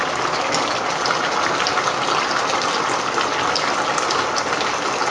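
Chicken pieces and onion sauce simmering in a pan: a steady bubbling hiss with small scattered pops.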